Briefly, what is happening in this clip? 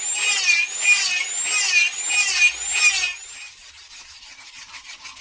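A power tool runs with a steady whine that wavers in a repeating pattern.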